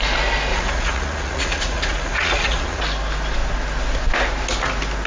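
Computer keyboard keystrokes: a few irregular, scattered clicks over a steady low hum.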